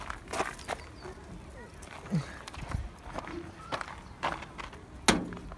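Footsteps on gravelly ground and light knocks around a sheet-metal pigeon coop, with one sharper knock near the end as the coop door is pushed shut.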